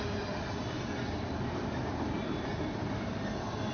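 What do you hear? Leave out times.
Double-stack intermodal freight train's well cars rolling past, a steady rumble and clatter of steel wheels on rail, with a faint high squeal that comes and goes.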